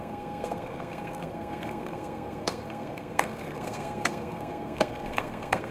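A fork stirring a thick mashed-banana and flour batter in a stainless steel mixing bowl. It clinks sharply against the metal about six times in the second half, over a faint steady hum.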